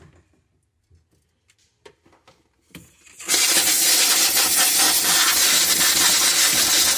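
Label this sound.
steamer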